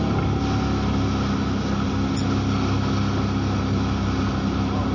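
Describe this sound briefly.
Outboard motor of a RIB running steadily at speed over a hiss of wind and water.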